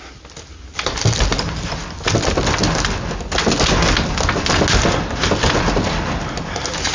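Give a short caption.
A wooden door's knob being rattled and the door shaken, a jumble of clicks and knocks with a few sharper thunks.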